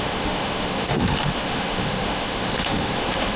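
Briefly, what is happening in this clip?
Scattered clicks and key taps on a computer keyboard and mouse, some in short quick runs, over a faint steady hum.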